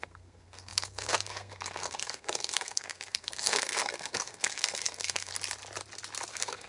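Snack bar wrapper crinkling as it is worked open by hand, in a run of sharp crackles that starts about half a second in.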